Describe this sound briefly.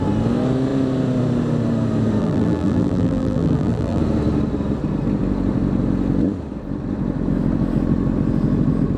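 Motorcycle engine heard from the rider's position, its pitch dipping and climbing again as it is throttled through the gears.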